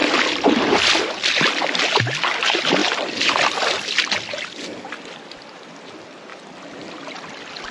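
Bare feet wading through shallow seawater over rocks: a run of sloshing splashes, step after step, for about five seconds. After that the splashing stops and only a quieter, even wash of water remains.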